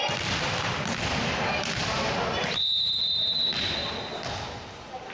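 Spectators' voices and a few thuds echoing in a gym. About two and a half seconds in, a referee's whistle blows one steady high note for about a second and a half, signalling the next serve.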